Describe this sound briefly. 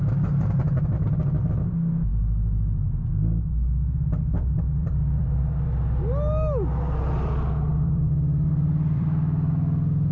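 A 2013 Scion FR-S's flat-four engine and single-exit exhaust, heard from inside the cabin, droning as the revs rise and fall.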